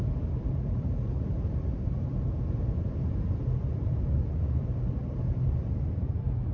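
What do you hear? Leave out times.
Road noise inside a car cruising at highway speed: a steady low rumble of tyres and engine with an even hiss above it.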